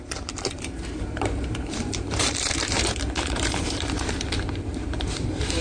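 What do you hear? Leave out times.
Clear plastic bag around a small figure crinkling as it is handled.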